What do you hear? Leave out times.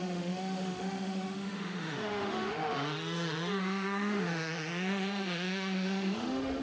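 Several small two-stroke Mofa moped engines running and revving together at a race, their pitches rising and falling and crossing over one another.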